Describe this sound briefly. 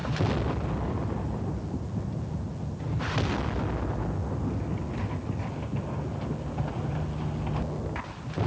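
Shelling and gunfire echoing over a stone town.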